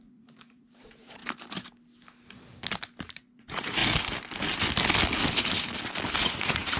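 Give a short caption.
Clear plastic bags of LEGO bricks crinkling and rustling as they are handled, with the pages of a paper instruction booklet being turned. The handling comes in bursts.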